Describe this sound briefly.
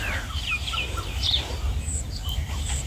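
Birds chirping in short, scattered calls over a low, steady rumble.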